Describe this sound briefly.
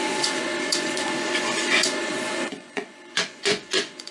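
Hands brushing and rubbing sawdust off a freshly machine-flattened mahogany board. Scattered light knocks and clicks come as the wood is handled, over a steady hum.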